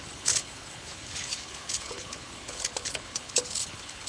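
Wood fire crackling in a clay stove's firebox: scattered sharp pops and snaps over a low steady rumble.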